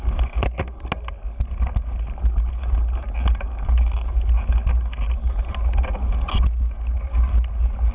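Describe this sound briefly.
Mountain bike rolling over a rocky dirt trail, recorded on a GoPro: a steady low rumble of wind buffeting the microphone, with frequent clicks and knocks from the bike rattling over the rough ground.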